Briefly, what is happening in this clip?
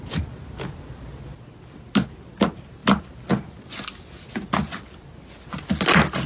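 Thick yellow slime being poked, stretched and pressed by hand, giving a scattered series of sharp clicks and crackles.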